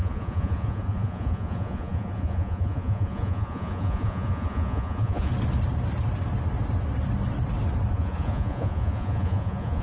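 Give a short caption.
Steady low rumble of a truck's engine and tyres at highway speed, heard from inside the cab.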